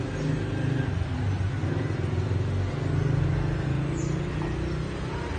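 Steady low rumble of a running motor vehicle engine, with a faint high descending bird chirp about four seconds in.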